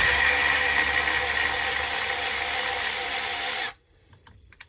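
Milwaukee cordless electric ratchet running steadily for about four seconds as it backs out an 8 mm screw, then cutting off suddenly; a few faint clicks follow.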